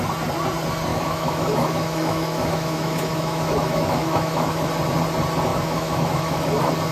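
Bambu Lab X1 Carbon 3D printer running a print on rubber anti-vibration feet: a steady hum with a shifting mechanical whir from its motors and fans.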